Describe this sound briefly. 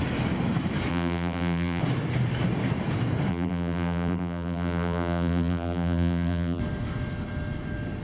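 Freight train of flat wagons rolling past: a steady rumble with wheel clatter over the rails.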